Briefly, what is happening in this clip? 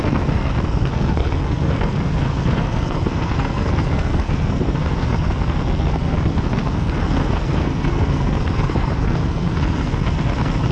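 Helicopter in flight, recorded aboard: a steady, dense rotor and engine rumble, heaviest in the low end.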